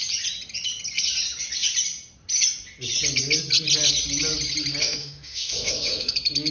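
A flock of caged lovebirds chirping constantly, many fast, high chirps overlapping, with a short lull just before two and a half seconds in.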